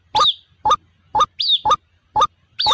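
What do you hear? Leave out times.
White-breasted waterhen (ruak-ruak) calling.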